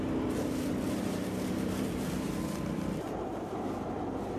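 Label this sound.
plastic bag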